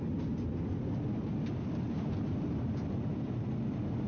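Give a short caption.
Cabin noise of an Airbus A320-232 in flight: a steady low rumble of its IAE V2500 engines and the airflow past the fuselage, with a few faint clicks.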